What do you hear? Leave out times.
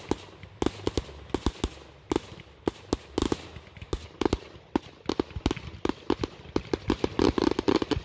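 Aerial firework display.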